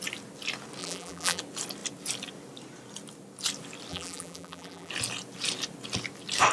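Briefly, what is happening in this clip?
A silicone spatula stirring and mashing soft stewed grated carrot with egg yolks in a stainless steel bowl: irregular soft wet squelches and scrapes.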